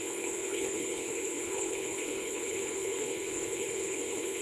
Sound effects > Objects / House appliances
small cassette tape recorder
This's my old small cassette recorder. It's a Panasonic RQA-200 ;)
fx, noice, tape, sound, cassette